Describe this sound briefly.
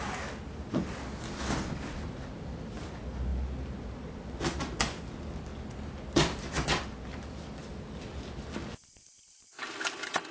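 A cardboard shipping box being opened by hand: scattered taps and scrapes on the cardboard.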